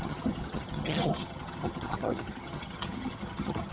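Hero Xpulse 200's single-cylinder engine running at low speed, with knocks and rattles from the bike going over loose stones; the loudest knock comes about a second in.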